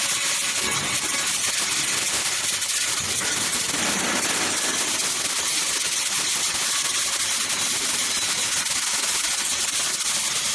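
Metabo KFM 16-15 F bevelling machine milling a bevel along the edge of a steel plate. Its motor runs steadily under load while the cutter head chips the steel with a loud, dense, rapid crackle.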